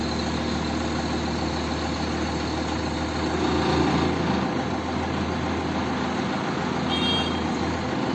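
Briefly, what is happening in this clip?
SANY SY35C mini excavator's engine running under load with its hydraulics working as it drives its steel tracks up onto a lorry's flatbed.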